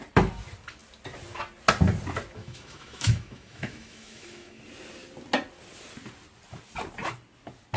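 Irregular knocks and thumps, about half a dozen, of a wheeled shopping cart being handled and bumped through a doorway.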